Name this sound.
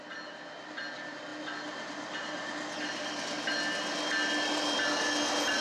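freight train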